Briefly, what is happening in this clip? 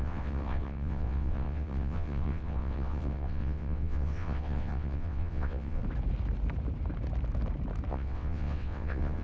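Flowing lava: a steady deep rumble with scattered crackles and pops throughout.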